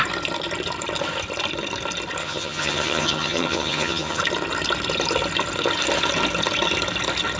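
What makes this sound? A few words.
pouring water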